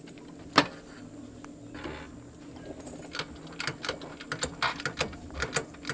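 Irregular metallic clicks and taps from hands working on a motor scooter's front end, with one sharp knock about half a second in and a quicker run of clicks, two or three a second, in the second half.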